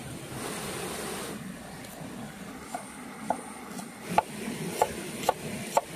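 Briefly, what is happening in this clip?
Camp cooking over a small gas-canister stove with a pot, a steady hiss with occasional clatter.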